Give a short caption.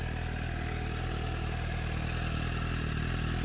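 Suzuki GSX-S750's inline-four engine idling steadily.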